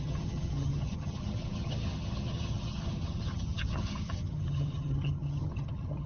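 Steady low hum of a parked car's engine idling, heard from inside the cabin. About three and a half seconds in there is a faint click as a bite is taken from a burrito.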